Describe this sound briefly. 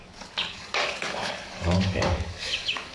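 Newly hatched ducklings peeping: a long run of short, high, downward-sliding peeps.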